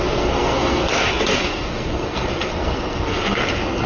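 Shopping cart taken from the cart area and rolled: two loud clanks about half a second in, then a steady rolling rattle with a few lighter knocks.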